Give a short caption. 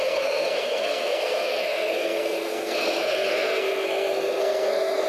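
Radio-controlled scale model Volvo L250G wheel loader running: a steady motor hum, with whines that rise and fall in pitch several times as the machine moves.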